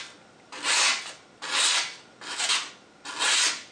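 A sharpened machete blade push-cutting through a sheet of printer paper: four short papery slicing strokes, less than a second apart, as the cut works down the edge.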